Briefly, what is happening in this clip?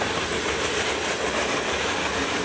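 Covered hopper cars of a freight grain train rolling past at speed: a steady, loud rumble of steel wheels on rail with a rapid clickety-clack of wheels over rail joints.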